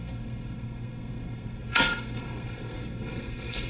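A kitchen utensil strikes a glass mixing bowl with a sharp, ringing clink about halfway through, then gives a lighter tick near the end, as powdered sugar is added to a peanut butter mixture.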